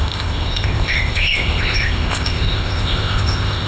Birds singing, Traffic Sound, Abandoned military base